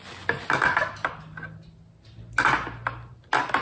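A metal spoon clicking and tapping against a plastic lunch container as food is scooped and packed, in three short clusters of taps.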